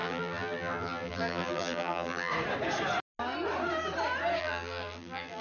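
Indistinct chatter of several people talking over one another. It drops out for a split second a little over three seconds in.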